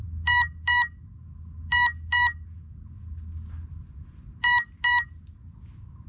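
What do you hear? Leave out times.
A downed FPV drone's lost-model beeper sounding in the undergrowth.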